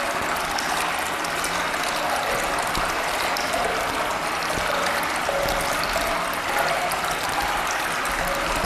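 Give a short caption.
Steady sound of trickling, running water like a small stream, serving as the background track that masks subliminal affirmations.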